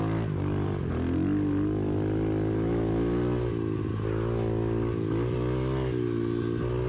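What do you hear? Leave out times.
Pit bike engine revving hard while being ridden along a dirt trail.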